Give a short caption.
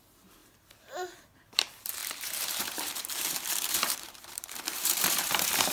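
Kraft paper mailer bag being torn open and crinkled by a toddler's hands. It starts with a few light taps and rustles.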